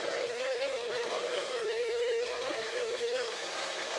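A steam-whistle sound from an O-gauge model locomotive's onboard sound system, held for several seconds with a slightly wavering pitch. Underneath it is the steady rolling rumble of metal-wheeled cars running on three-rail track as they pass.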